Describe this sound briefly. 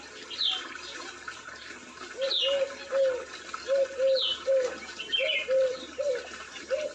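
Birds calling.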